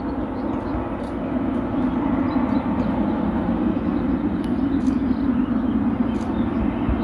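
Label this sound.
jet airliner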